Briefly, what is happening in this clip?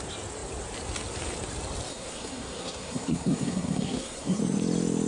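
A lion cub's low distress sounds during a seizure.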